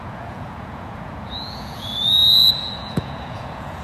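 Referee's whistle: a short, faint blast, then a long, loud blast rising slightly in pitch, followed about half a second later by a single thump.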